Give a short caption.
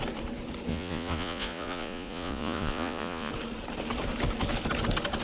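Mountain bike rolling fast down a rough dirt and rock trail: a continuous rush of tyre noise broken by many small knocks and rattles as the bike jolts over stones and ruts.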